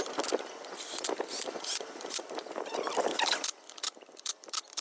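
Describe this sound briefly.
Sharp metallic clicking of hand tools driving in the screws of a Honda Dash engine's right-side crankcase cover.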